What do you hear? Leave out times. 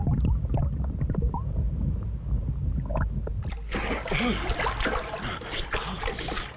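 Water splashing and sloshing in irregular bursts.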